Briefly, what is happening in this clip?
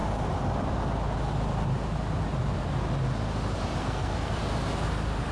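Road traffic: cars passing on the street beside the walkway, a steady, unbroken rumble that swells a few times as vehicles go by.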